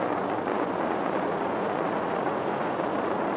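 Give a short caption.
A Boeing airliner's jet engines heard from inside the cabin during the landing roll.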